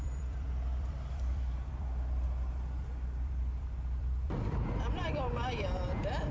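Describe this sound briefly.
Loud steady low rumble of a vehicle.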